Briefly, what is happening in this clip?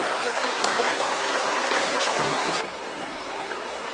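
Steady rush of water running over rocks in a stream or small cascade.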